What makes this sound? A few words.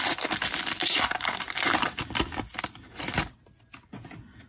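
foil wrapper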